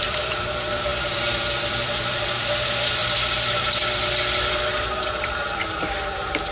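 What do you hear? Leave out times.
Electric potter's wheel running with a steady hum that shifts slightly in pitch a couple of times, while wet hands work clay on it, making scattered wet squelches and drips of slip.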